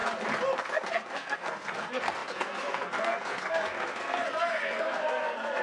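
Audience applauding steadily, with cheers and shouted voices rising over the clapping.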